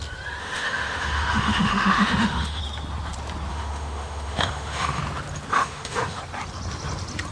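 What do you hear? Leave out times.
Ridden grey pony trotting on an arena surface, its hoofbeats heard as scattered knocks.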